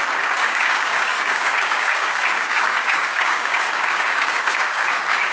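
Audience applauding: many people clapping in a dense, steady stream.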